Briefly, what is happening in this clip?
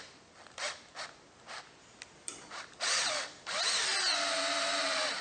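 Makita cordless drill with a 3/8-inch bit boring through a rubber stopper.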